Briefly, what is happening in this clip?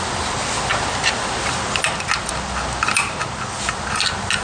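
Small metal clicks, taps and scrapes, spaced irregularly, as a screwdriver and fingers work the old breaker points and condenser loose from a Ford 800 tractor's distributor plate. A faint steady hum runs underneath.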